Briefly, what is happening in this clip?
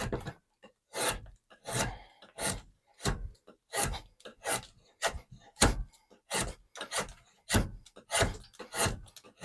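Drawknife shaving a walnut log clamped in a bench vise.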